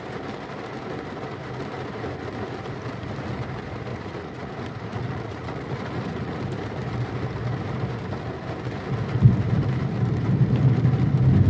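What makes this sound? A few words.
thunder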